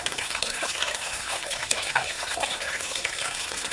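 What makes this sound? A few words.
water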